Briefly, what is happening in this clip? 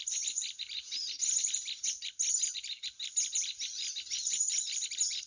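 Bird-luring call recording (suara pikat) of small birds: a dense, unbroken chatter of many high-pitched chirps, twitters and rapid ticking calls, played to attract small forest birds.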